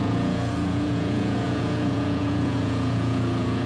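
Metal band playing live, with distorted electric guitars holding a loud, steady, ringing chord and little drumming.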